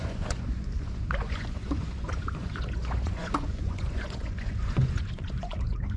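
Paddle strokes in calm floodwater: the blade dipping with water dripping and plopping off it, over a steady low rumble. There are two sharper knocks, one a little past halfway and a louder one about four and a half seconds in.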